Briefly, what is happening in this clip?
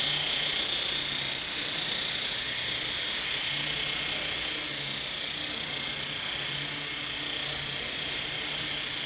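Esky Belt CPX electric RC helicopter in flight, its motor, gears and rotors giving a steady high-pitched whine that wavers slightly in pitch as it manoeuvres.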